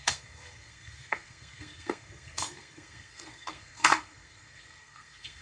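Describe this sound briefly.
Light clicks and knocks from a plastic oil bottle and an egg being handled at a wok, about half a dozen scattered taps.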